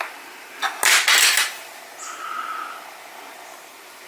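Metal tweezers clicking against a quartz watch movement's metal plate: a faint tick, then a quick cluster of three sharp clicks about a second in.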